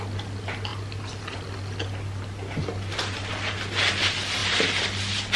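Soft mouth chewing sounds of fried chicken, then a paper napkin rustling and crumpling from about two and a half seconds in as hands and mouth are wiped, over a steady low hum.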